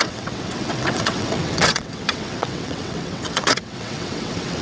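About half a dozen sharp clinks and taps as scored lionfish are laid into a disposable aluminium foil pan and the hand works between pan and plastic cutting board, over a steady background hiss.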